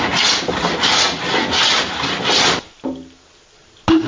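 Hand plane shaving a wooden tabletop board in about five quick push strokes, each a rasping scrape of the blade taking thin shavings on a final smoothing pass, stopping about three seconds in. A sharp knock near the end.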